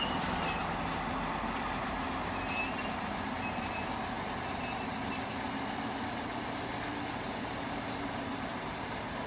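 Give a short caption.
Slovenske železnice diesel multiple unit pulling into the station.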